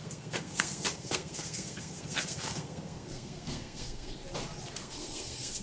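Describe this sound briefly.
Large soft dough being stretched, folded and scraped by hand on a floured steel worktable: scattered light slaps, taps and clicks, with a steady low machine hum underneath.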